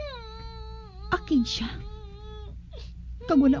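A high human voice wailing in one long drawn-out moan, falling slightly in pitch, with a brief catch partway through; it stops a little under three seconds in.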